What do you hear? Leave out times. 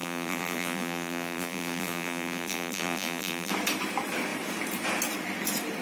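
Metal spoon clinking and scraping in a small stainless steel tea strainer, pressing boiled herbal decoction through into a plastic tumbler.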